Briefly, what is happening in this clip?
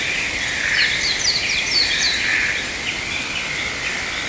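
A chorus of birds chirping and twittering in quick, high, overlapping calls that come and go in clusters, over a steady background noise.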